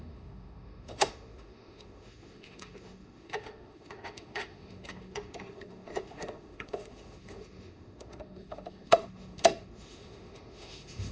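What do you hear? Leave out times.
Scattered clicks and knocks from plastic tubing, a peristaltic pump head and lab bottles being handled, a few of them sharp and loud. A faint steady hum runs underneath.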